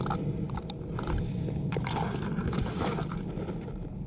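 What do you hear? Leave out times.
Dry grass and reeds rustling and crunching as a person shifts through them.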